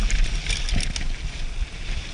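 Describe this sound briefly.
Carbon enduro mountain bike descending a rough dirt and rock trail, heard from a camera riding with it: a steady rumble of tyres and wind on the microphone, broken by frequent sharp clacks and rattles as the bike hits rocks and roots.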